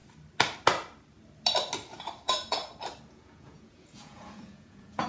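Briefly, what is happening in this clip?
Screw-top lid being twisted tight on a glass jam jar.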